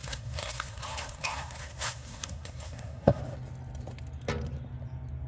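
Rustling and crackling of dry leaves and brush, with scattered clicks and one sharp knock about three seconds in, over a steady low hum.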